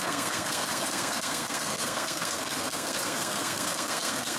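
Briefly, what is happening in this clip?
Heavy rain from a hailstorm pouring down steadily.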